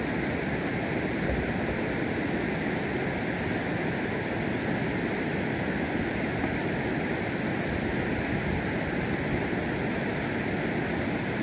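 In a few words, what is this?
stream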